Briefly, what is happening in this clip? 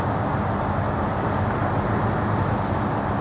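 Diesel locomotive engine running steadily at low power during a slow shunting move, with the rumble of the coaches and tank car rolling over the crossing.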